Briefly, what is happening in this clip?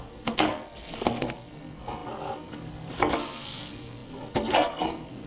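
Kitchen knife cutting an onion on a cutting board.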